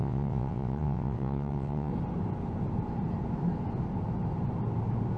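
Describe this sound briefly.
Steady running noise of a Keihan electric train heard from inside the passenger car as it travels at speed.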